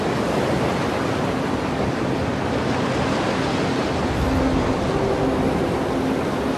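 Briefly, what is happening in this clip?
Surf rushing onto a sandy beach: a steady wash of breaking waves.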